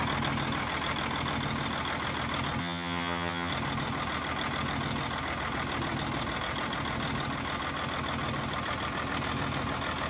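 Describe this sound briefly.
Paccar MX13 inline-six diesel in an emissions-deleted Peterbilt 386, idling steadily close to the open engine bay.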